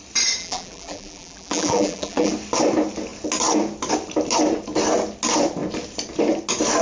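A metal slotted spoon scraping and clattering against a metal kadai as chicken pieces and spice powders are stirred together, in irregular strokes about two a second starting about one and a half seconds in.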